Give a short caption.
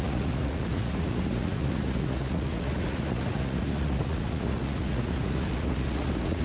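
Steady road and wind noise from a car driving along a highway, with wind rushing over the microphone.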